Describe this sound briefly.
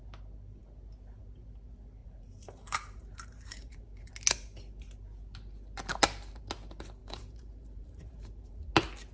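Scattered sharp plastic clicks and small handling noises as the cap of a plastic squeeze bottle of honey is taken off and the bottle is handled, with pauses between.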